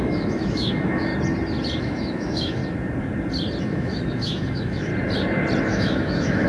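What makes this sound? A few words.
bird, airplane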